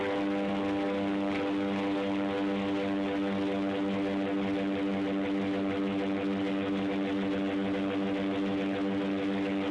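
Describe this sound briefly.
Twin Otter's twin PT6A turboprops droning steadily, heard inside the cabin with the jump door open and wind rushing past.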